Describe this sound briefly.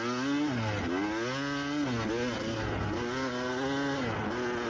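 2007 Suzuki RM250 single-cylinder two-stroke engine with an FMF exhaust, ridden hard. Its pitch climbs and falls again and again as the throttle is twisted and let off.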